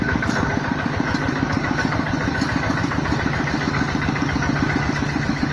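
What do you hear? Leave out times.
Kubota walking tractor's single-cylinder diesel engine running steadily at idle.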